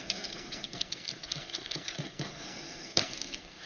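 Light, irregular tapping and scraping of a small hand tool packing damp sand inside a small cylinder, with one sharper knock about three seconds in.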